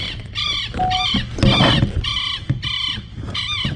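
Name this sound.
air rifle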